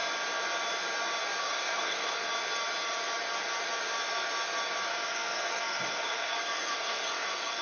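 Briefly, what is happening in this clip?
Craft heat gun running steadily, its fan blowing with a high, even motor whine as it dries a wet ink-sprayed paper tag.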